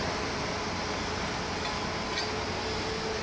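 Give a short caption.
Sawmill machinery running steadily: a continuous mechanical drone with a steady low hum and a faint whine, unchanging throughout.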